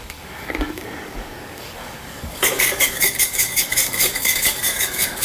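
A small jar of dried garlic crumbles shaken over a wok, rattling fast and evenly at about seven shakes a second, starting about halfway through.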